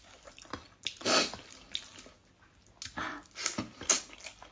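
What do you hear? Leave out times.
Fingers scraping and tapping on a ceramic plate while eating rice and fish by hand: scattered light clicks and clinks, some with a short ring, along with small eating sounds.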